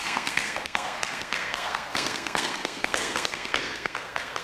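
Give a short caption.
Open-hand slaps on a person's chest as body percussion: a rapid, continuous patter of slaps.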